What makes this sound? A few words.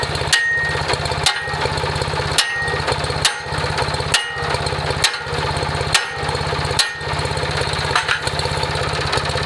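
hammer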